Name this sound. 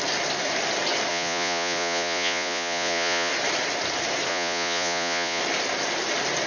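rain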